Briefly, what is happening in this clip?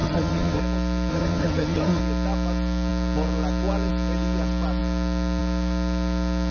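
Loud, steady electrical mains hum with a stack of overtones, with a man's voice speaking faintly underneath it.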